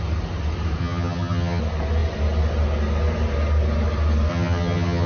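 Steady low rumble with a hiss above it, fluctuating slightly but with no distinct event.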